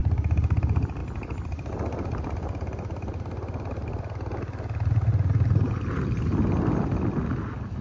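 Royal Enfield Hunter 350's single-cylinder engine pulling away and riding off slowly, its beat picking up again about five and a half seconds in.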